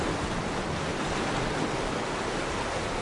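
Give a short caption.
Steady rush of wind and sea water: an even noise with no clear tone.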